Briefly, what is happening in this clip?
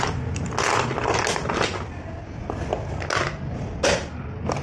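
Slate pencils clicking and clattering against one another as they are handled and shifted in a paper packet, with rustling of the thin paper packaging.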